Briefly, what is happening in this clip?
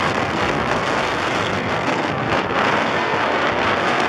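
Steady wind rushing over the microphone of a moving ATV, with engine and tyre noise on gravel underneath.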